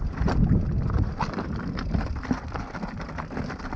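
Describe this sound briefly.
Mountain bike riding over a rough, stony trail: tyres crunching on loose gravel and rock, with constant small clattering and knocks from the bike over the bumps.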